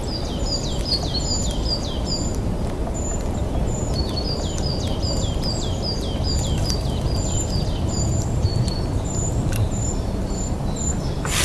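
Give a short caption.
Ground onion paste hitting hot oil with whole spices in a pan.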